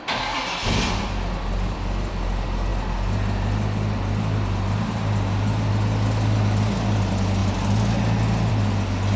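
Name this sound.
truck engine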